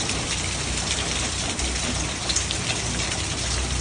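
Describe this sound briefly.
Steady rain from Hurricane Ian falling, with a gusty low rumble of wind on the microphone.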